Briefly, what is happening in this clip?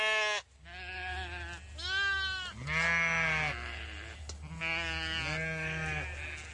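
Sheep bleating, about seven calls of differing pitch one after another, with short gaps between them, over a steady low rumble.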